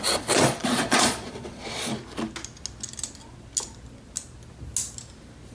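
A knife slicing through the thumb-tab seals on a cardboard LEGO box: two sharp scraping cuts in the first second or so, then light rustling. After that come a few scattered clicks and knocks.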